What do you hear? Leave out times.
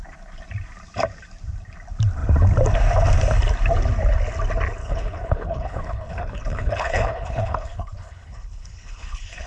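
Underwater sound picked up by a camera in its waterproof housing: muffled water movement and gurgling with a few faint clicks.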